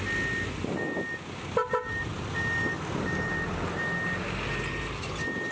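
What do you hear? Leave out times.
Komatsu PC210 hydraulic excavator's diesel engine running steadily under load while it digs.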